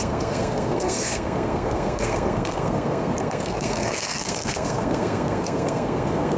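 Close-up eating of a cream puff with a soft green cream filling: crackly bites into the crust and wet, squishy chewing, with short crisp crunches coming about once a second.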